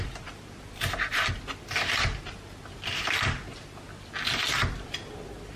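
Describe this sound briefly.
Kitchen knife slicing and dicing a red bell pepper on a bamboo cutting board.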